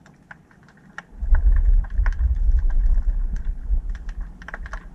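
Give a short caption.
Small earthquakes heard underwater on a hydrophone.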